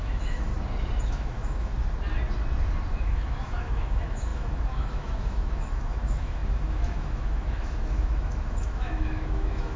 Berlin Bürknerstr., backyard window - guitar player
guitar player practising in the neighbourhood
(PMC D50, Primo DIY)